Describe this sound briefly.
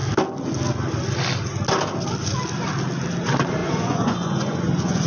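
A meat cleaver chopping cooked meat on a thick wooden chopping block, a few irregular sharp chops.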